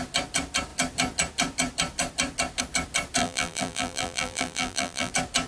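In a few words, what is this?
clock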